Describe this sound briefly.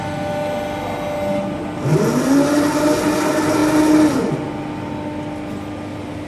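Hydraulic CNC press brake running with a steady pump hum.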